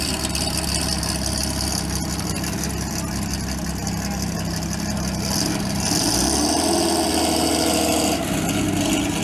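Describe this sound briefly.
Ferrari Berlinetta Boxer's flat-twelve engine running as the car pulls away at low speed, its pitch rising and falling several times with the throttle.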